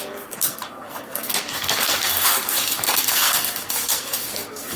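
Small packaging being handled and opened by hand: crinkling and rustling with a quick run of sharp clicks, busiest in the middle.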